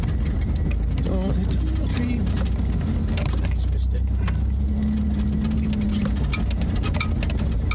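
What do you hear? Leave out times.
4x4 SUV's engine running steadily at low speed, heard from inside the cab, with many small rattles and clicks from the body and loose items as it crawls over a rough dirt trail.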